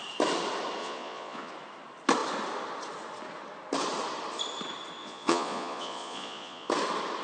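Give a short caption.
Tennis ball struck by rackets in a backhand rally.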